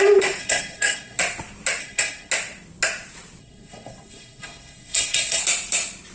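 A toddler's voice holds one steady vocal sound for about a second, then hard plastic toy trucks and excavators knock and clatter in a string of sharp clicks, with a quick burst of rattling clacks about five seconds in.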